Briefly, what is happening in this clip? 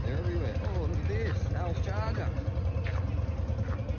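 A steady low engine rumble, like a car idling close by, with people talking now and then in the background.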